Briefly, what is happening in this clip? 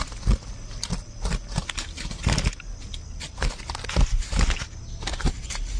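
Freshly caught fish flopping on grass: irregular wet slaps and rustles at uneven intervals, over a steady high insect trill.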